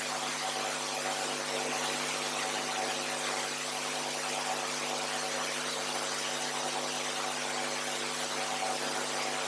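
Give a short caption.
Steady electrical hum with a stack of evenly spaced overtones, over a faint hiss of room noise.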